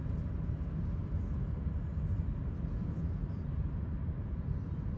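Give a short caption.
A car driving at steady speed: continuous low engine and road rumble with no change in pace.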